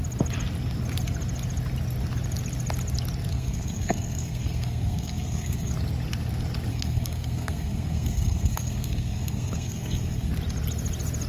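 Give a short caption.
Riverbank ambience.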